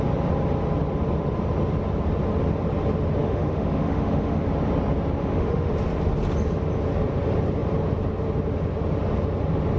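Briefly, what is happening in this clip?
Cummins L9 inline-six diesel and Allison six-speed automatic transmission of a New Flyer XD40 transit bus running, heard from inside the cabin near the rear: a steady drone with a layer of whine.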